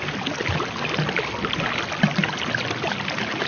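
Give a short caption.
Steady sound of running water from a stream, an even rushing with fine trickling and no letup.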